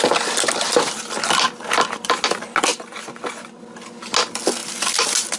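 Cardboard product box being handled and opened: short irregular scrapes, taps and crinkles of cardboard flaps and packaging, with a brief lull a little past the middle.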